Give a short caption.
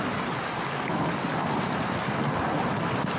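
Steady rain falling, with rumbles of thunder rolling through.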